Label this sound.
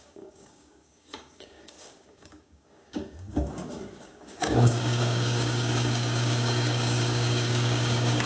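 lathe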